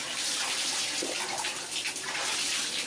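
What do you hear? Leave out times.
Water scooped from a metal basin with a plastic dipper and poured and splashed over wet baby macaques, with drips and trickles throughout.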